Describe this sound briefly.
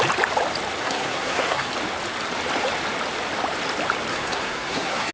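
Stream water running steadily.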